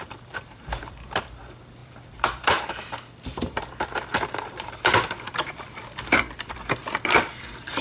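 A box of mechanical pencils being opened by hand: irregular clicks and snaps of the packaging with light rustling, the sharpest snaps about two and a half and five seconds in.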